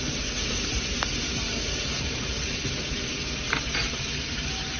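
Filet mignon steaks sizzling steadily in oil in a hot cast iron skillet as pats of butter melt in around them, with two faint clicks partway through.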